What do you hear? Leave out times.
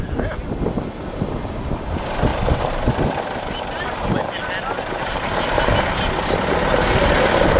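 A motor vehicle on a gravel road.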